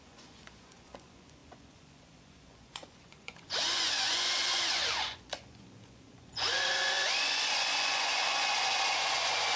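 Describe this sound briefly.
Cordless drill-driver boring into a wooden board with a 25 mm spade bit.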